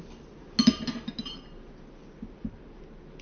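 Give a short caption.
Metal spoon clinking against a plate.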